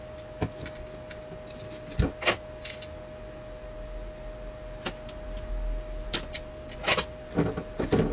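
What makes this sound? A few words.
tweezers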